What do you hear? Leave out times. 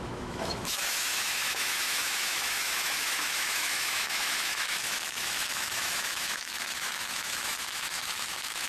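Chicken dakgalbi frying on a hot cast-iron plate, a steady hissing sizzle.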